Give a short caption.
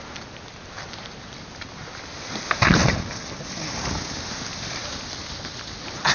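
Mostly quiet outdoor snow scene with faint scattered crackles.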